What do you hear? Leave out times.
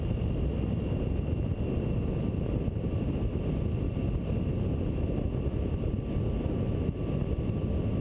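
Honda ST1300 V4 sport-touring motorcycle cruising at steady highway speed: a constant low rush of wind on the microphone mixed with engine and road noise.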